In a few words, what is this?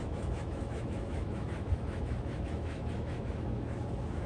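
scrub brush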